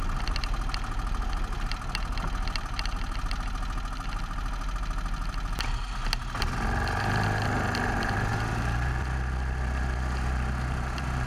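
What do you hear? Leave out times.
All-terrain vehicle's engine running at low speed over rock, its note rising and falling with the throttle, with tyre and wind noise on a microphone mounted by the front wheel.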